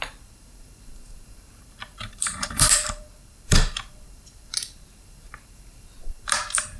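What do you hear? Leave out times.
Plastic keycaps being pried one at a time off a Redragon Kumara K552 mechanical keyboard with a wire keycap puller.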